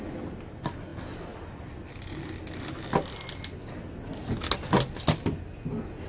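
Light handling sounds: a few scattered clicks and taps, with a quick cluster of them about four and a half seconds in, over a faint rustle.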